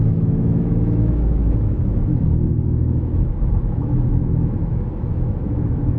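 Toyota Tacoma X-Runner's V6 running through a Flowmaster Super 10 aftermarket exhaust, heard from inside the cab while driving: a steady, low exhaust drone.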